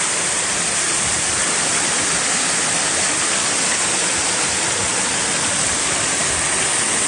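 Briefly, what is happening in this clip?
Waterfall cascading over rock ledges into a plunge pool: a steady, unbroken rush of falling water with a bright hiss.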